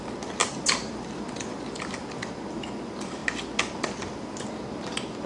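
Close-up eating sounds: chewing with scattered sharp mouth clicks, and a plastic fork now and then clicking against a plastic food container.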